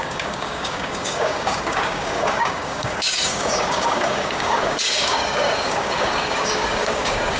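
Outdoor camp-cooking sounds: a steady hiss with small crackles, broken by three sharp metallic clanks a couple of seconds apart, like iron cookware or utensils being knocked together.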